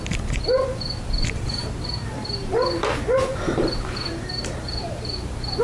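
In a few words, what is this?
dog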